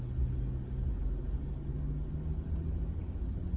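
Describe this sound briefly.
Steady low rumble inside a car's cabin.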